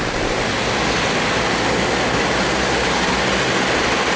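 Twin-turboprop aircraft's engines and propellers running on the ground: a loud, steady turbine-and-propeller roar that grows louder in the first second, then holds.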